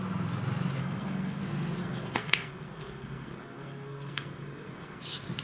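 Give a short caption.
Sheets of paper rustling and crinkling as they are handled, folded and pressed down, with scattered sharp clicks and taps.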